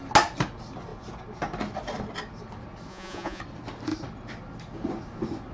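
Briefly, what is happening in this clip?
Hands handling a hard trading-card box and its lid.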